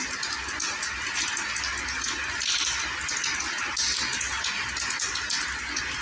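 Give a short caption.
Light rain falling, with many scattered drops ticking and dripping close by.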